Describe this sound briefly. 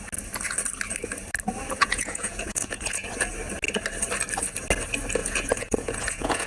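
Close-miked chewing and mouth sounds of a person eating rice and curry by hand, full of quick, wet clicks.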